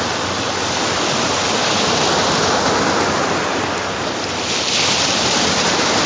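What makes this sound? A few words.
ocean waves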